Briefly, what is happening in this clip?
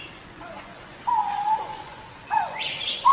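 Coral-billed ground cuckoo calling.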